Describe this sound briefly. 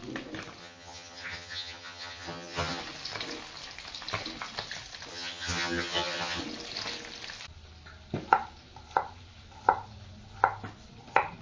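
Fresh anchovies sizzling in hot oil in a wok while a spatula stirs them.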